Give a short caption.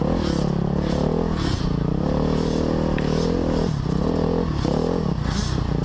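Off-road motorcycle engine running hard along a sandy trail, its pitch rising and falling as the throttle opens and closes.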